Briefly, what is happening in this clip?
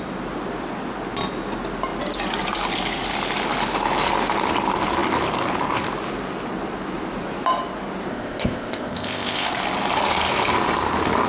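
Teh tarik (milk tea) poured from a height in a long stream into a stainless steel mug, splashing and frothing as it is pulled to build foam, in about three long pours. Between the pours come a few sharp clinks of the steel mugs.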